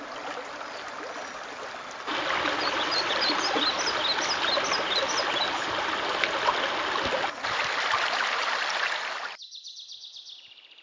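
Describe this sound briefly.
Songbirds singing in short, rapid high chirping phrases.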